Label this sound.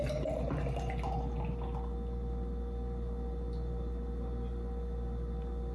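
beer pour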